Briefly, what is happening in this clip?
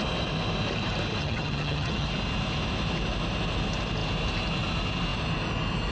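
Webasto Thermo Top V diesel water heater running, its combustion air fan giving a steady whine. Water from the circulation hose splashes into a steel bucket.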